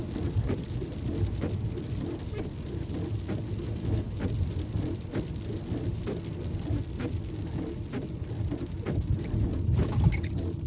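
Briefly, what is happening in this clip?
Inside a moving car on a wet road: steady road and tyre noise.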